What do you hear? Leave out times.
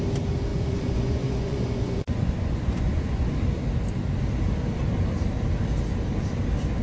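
Airliner cabin noise in flight: a steady, loud rumble of jet engines and airflow heard from a window seat.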